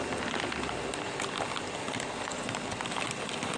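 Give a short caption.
Märklin SK 800 tinplate model train running on its track.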